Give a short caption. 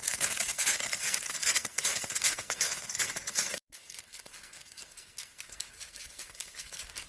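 Snowshoe footsteps crunching on packed snow, close and continuous.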